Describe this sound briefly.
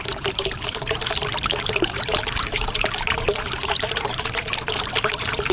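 Water from a small tabletop waterfall fountain trickling and splashing steadily into its basin as many small drips, with a faint steady hum underneath.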